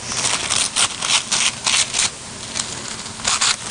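Colored tissue paper handled and torn by hand: faint, short crinkling and tearing sounds, coming in several separate clusters.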